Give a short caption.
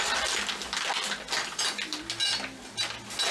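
Clear plastic bag crinkling and rustling as small plastic parts are unwrapped by hand, with a few sharp clinks of the hard parts knocking together.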